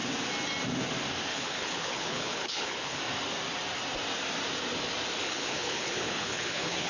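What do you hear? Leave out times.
Steady hiss of an oxy-fuel gas cutting torch cutting the steel collecting electrode plates.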